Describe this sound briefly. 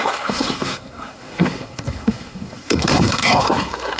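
Hooked bass thrashing and splashing at the water's surface beside the kayak, in two bouts.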